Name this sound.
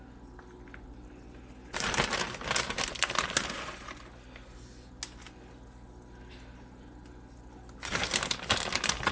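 plastic bag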